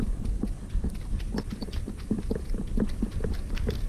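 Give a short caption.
Border Collie running over dry leaf litter on a forest path.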